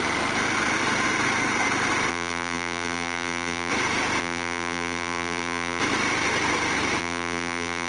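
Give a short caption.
Ford Cortina Mk4's 1.6 Pinto four-cylinder engine, fitted with a Weber 32/36 carburettor, running steadily.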